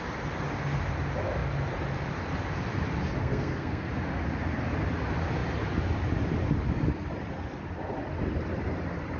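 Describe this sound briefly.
Steady traffic noise from the elevated highways overhead: a continuous, even wash of road noise with no distinct events.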